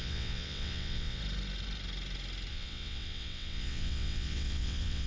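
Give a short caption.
BSA C15 Star 250's single-cylinder four-stroke engine running under way, heard from the saddle.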